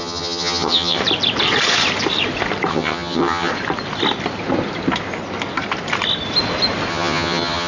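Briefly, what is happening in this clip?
Small birds chirping now and then.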